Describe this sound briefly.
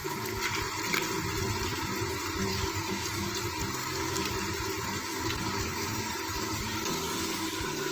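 Sliced onions and tomatoes sizzling steadily in hot oil in a pan.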